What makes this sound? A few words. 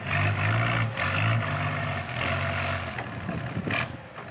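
truck engine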